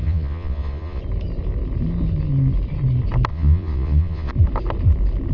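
Car interior in heavy rain: a steady low rumble of the engine and the wet road, with sharp irregular taps of raindrops striking the windshield from about three seconds in.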